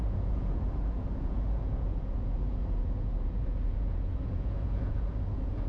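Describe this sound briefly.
A vehicle on the move: a steady low rumble of road and wind noise, with a faint engine tone that wavers slightly in pitch.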